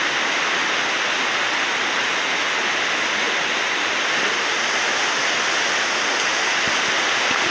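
Steady rushing of Chinda Falls, an even wash of falling water.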